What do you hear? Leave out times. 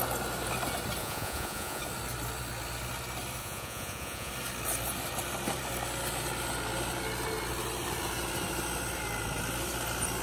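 Heavy diesel engine of a bulldozer running steadily.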